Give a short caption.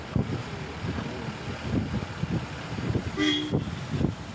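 Uneven low rumbling road noise from a vehicle on the move.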